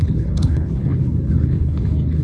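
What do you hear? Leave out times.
A volleyball being struck by hand.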